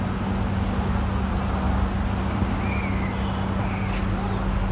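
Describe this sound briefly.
Steady low mechanical hum over a low rumble.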